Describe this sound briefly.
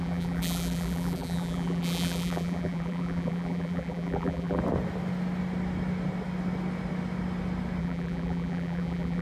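GO Transit bilevel commuter train standing at the platform, giving a steady low hum.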